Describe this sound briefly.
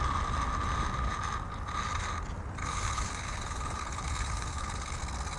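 The boiler and burner of a model steam launch hissing steadily with a thin whistling tone while steam is raised.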